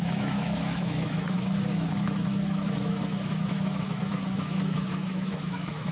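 A steady low engine hum, like a vehicle idling, growing slowly fainter.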